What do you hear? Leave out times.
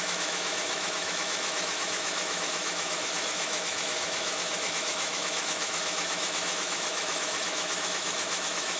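Thompson boring bar running steadily, its cutting tool taking a dry cut down the cylinder bore of a Mitsubishi L200 engine block: an even, unbroken machine noise with a constant whine through it.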